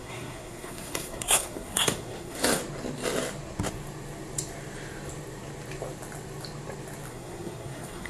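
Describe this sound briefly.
Close-up crunching and chewing of chicharon (fried pork rinds), in irregular clusters of crisp crackles with quieter chewing between.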